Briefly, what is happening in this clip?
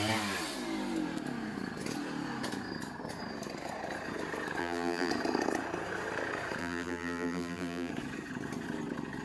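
A two-stroke chainsaw engine running at low speed.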